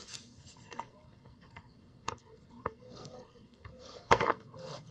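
A small packaged box handled by hand: scattered light clicks and taps with short soft rustles, the sharpest clicks coming a little past two seconds in, about three seconds in, and again past four seconds.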